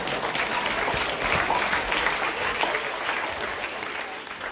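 Theatre audience applauding, fading away near the end.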